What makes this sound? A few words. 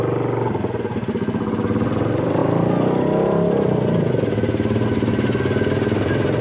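motorcycle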